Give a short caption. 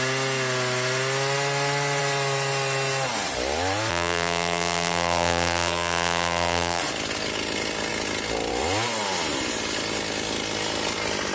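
Two-stroke chainsaw cutting into the base of a large tree trunk. The engine's pitch sags and climbs back several times as the chain bogs in the wood.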